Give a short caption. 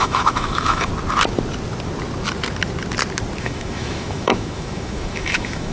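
Knife cutting a red bell pepper into strips on a wooden log-slice board: irregular crisp cuts and sharp taps of the blade on the wood, separated by short pauses.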